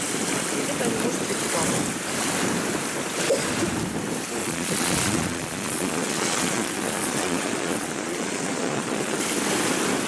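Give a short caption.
Choppy river waves lapping, with wind buffeting the microphone in a steady noise.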